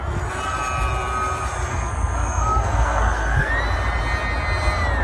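Electric motor and propeller of a ParkZone UMX Icon A5 micro RC plane whining as it flies overhead, the pitch rising about halfway through and easing back down. Low wind rumble on the microphone, heavier near the end.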